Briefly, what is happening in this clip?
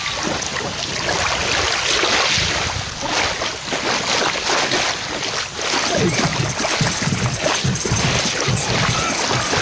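Small waves lapping on a pebbly shore: a steady wash of water with frequent small splashes and trickles.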